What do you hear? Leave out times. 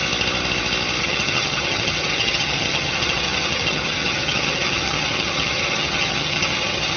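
Two-stroke chainsaw running steadily.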